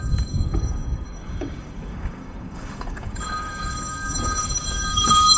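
A phone ringing: a ringtone of steady high tones in two spells, the first fading out about two seconds in, the second starting a second or so later and cutting off suddenly near the end as the call is answered.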